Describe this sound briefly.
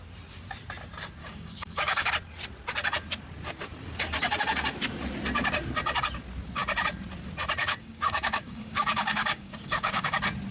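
Hand hacksaw sawing back and forth through a rod, a long run of rasping strokes with short gaps between them.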